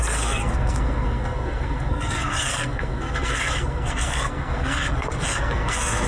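A series of short scraping or rustling noises, each lasting a fraction of a second, over a steady low hum.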